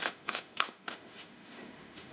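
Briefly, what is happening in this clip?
A tarot deck being shuffled by hand.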